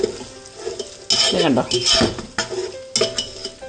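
A wire spider skimmer scraping and stirring against the bottom of a large metal pot, gathering up masala from the hot leftover frying oil, with the oil sizzling. There are several sharp scraping strokes from about a second in. The masala is being scraped up so that it does not burn in the oil.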